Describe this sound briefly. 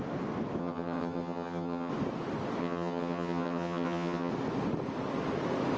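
Breda A650 subway train standing at an underground platform with its doors open.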